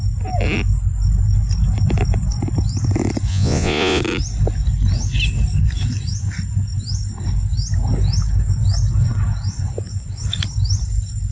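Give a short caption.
Outdoor tropical ambience.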